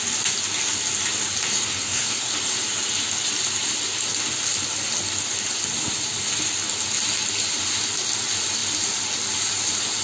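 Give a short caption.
Sliced onions and papaya pieces frying in hot oil in a non-stick wok on high flame: a steady sizzle, the onions being browned until golden.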